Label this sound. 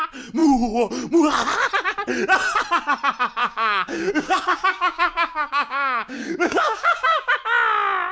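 laughter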